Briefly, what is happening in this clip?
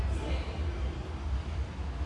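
Room ambience: a low, uneven rumble with faint, indistinct voices of other people in the background.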